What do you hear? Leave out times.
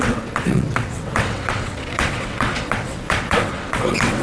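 Chalk writing on a blackboard.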